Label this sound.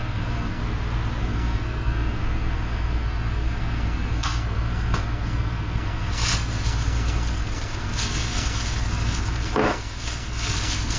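battery cables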